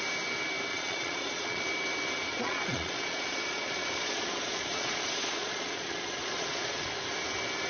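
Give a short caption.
Pressure washer running steadily, its motor and pump giving a constant whine over the hiss of the water jet as it sprays grime off styrofoam hydroponic panels.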